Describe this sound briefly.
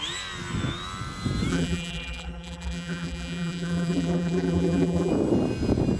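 Electric motor and propeller of a Multiplex Park Master 3D model aerobatic plane whining in flight.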